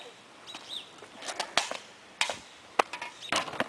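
A plastic wheeled trash can being knocked over onto a concrete sidewalk: a few separate sharp knocks and clatters spread over the last three seconds. A bird chirps faintly about a second in.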